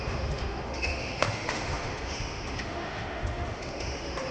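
Badminton rally: several sharp racket-on-shuttlecock hits, the loudest about one and a half seconds in, with footfalls on the wooden gym floor and the echo of a large hall.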